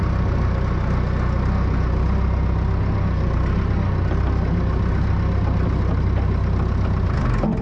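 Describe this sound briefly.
Massey Ferguson 50 digger's diesel engine running, its pitch stepping up and down a few times as the engine speed changes.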